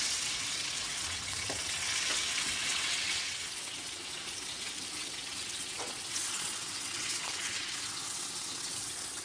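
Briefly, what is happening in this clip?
Spice-marinated pomfret fish sizzling as they shallow-fry in oil in a frying pan, with a few light taps of a metal spatula and spoon against the pan.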